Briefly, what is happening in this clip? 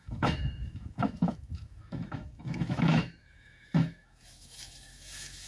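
Dry hay crackling and rustling, with several sharp wooden knocks, as hay is packed into a handmade wooden box baler and its shutter is set against the ram.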